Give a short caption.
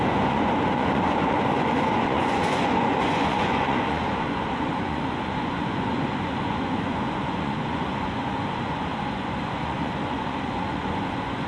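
Cab-end interior noise of a JR East 701-series electric multiple unit (KuMoHa 701-30) on the move: a steady rumble of wheels and running gear with a faint steady whine.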